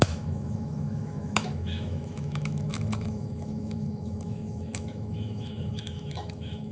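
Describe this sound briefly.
A raw egg being cracked over a glass bowl: three sharp clicks of the shell being struck, with smaller clicks and faint crackling as the shell is pried apart, over a faint steady hum.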